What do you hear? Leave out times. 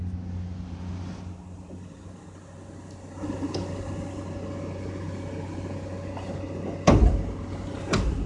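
Komatsu PC200-8MO excavator's diesel engine running steadily, its note swelling and easing as the machine swings a concrete slab hung on a chain. A few sharp knocks.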